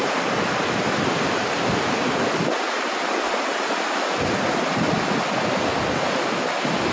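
Ocean waves breaking: a steady wash of surf, with a few brief gusts of wind on the microphone.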